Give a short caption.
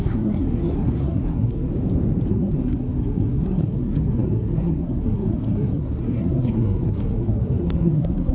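Steady low rumble of an airliner's cabin in flight: engine and airflow noise heard from a window seat, even throughout.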